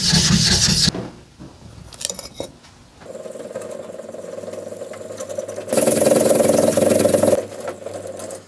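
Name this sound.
water spray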